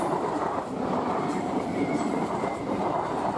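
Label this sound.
train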